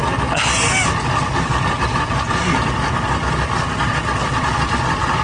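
Boat engine idling with a steady low drone, and a brief sharp noise about half a second in.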